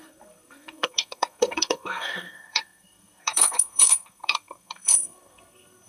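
Sharp metallic clinks and taps of a steel socket, magnet pin and wrench against the valve spring retainers of an RB25 cylinder head while the valve springs are pressed down to free the keepers. The clinks are scattered and ring briefly, loudest at the start and about five and a half seconds in.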